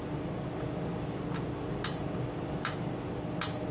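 Rocker switches on a Frontline extension socket clicking: three sharp clicks less than a second apart in the second half, over a steady faint hum.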